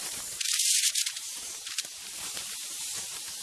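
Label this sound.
hiss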